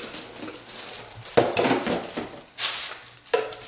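Cardboard doll box and its plastic packing being handled: a few short bumps and rustles, the loudest about a second in.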